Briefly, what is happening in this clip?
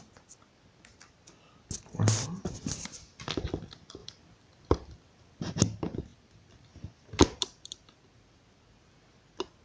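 Handling noise: irregular clicks, scrapes and rustles as objects are moved about on a desk.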